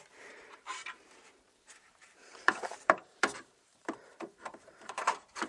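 Hands working a plastic wiring connector and its clip behind the truck's headlight: scattered sharp clicks and knocks, a few faint rubs, bunched in the second half.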